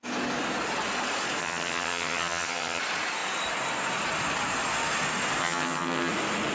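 City street traffic noise with a Routemaster double-decker bus running past close by. The sound cuts in suddenly just after the start and holds at a steady level.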